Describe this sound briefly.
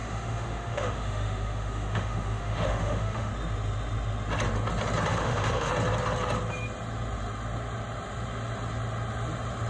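Heavy diesel earthmoving machinery running steadily.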